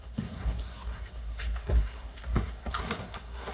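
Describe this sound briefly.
Gloved hands mixing chicken pieces in a thick marinade in a plastic tub: faint, irregular wet squelches with small knocks of meat against the plastic.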